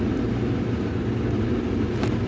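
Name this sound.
dishes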